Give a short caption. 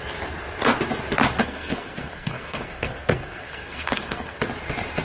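Scattered light taps and clicks from hands and a metal fork working stuffed dough on a floured wooden board, pressing, patting and crimping the edges.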